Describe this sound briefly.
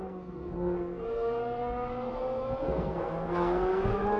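Ferrari 458's V8 through a Kline Innovation aftermarket exhaust, heard from inside the cabin, revving up and dropping back again and again through gear changes. Several sharp cracks come at shifts.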